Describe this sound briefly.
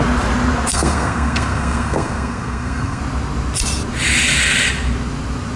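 A pocket lighter is struck with one sharp click.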